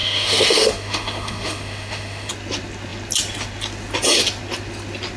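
A person eating: a soft slurp of broth from a coconut-shell bowl under a second in, then quiet chewing and mouth sounds with small clicks and a louder knock about four seconds in. A steady low hum runs underneath.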